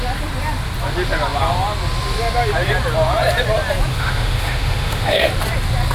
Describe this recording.
Fish Market, Sony PCM D50 + Soundman OKM II